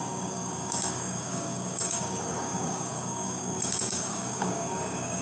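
Computer mouse clicking, mostly in quick double-clicks, in three short groups over a steady low hum.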